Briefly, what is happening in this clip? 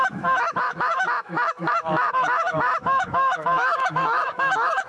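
A large flock of Canada geese honking, a continuous clamour of many overlapping calls, as the flock circles in to land on a field.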